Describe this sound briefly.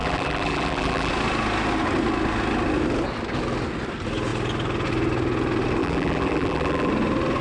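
Go-kart engine running at speed, heard from onboard, its pitch rising and falling through the lap.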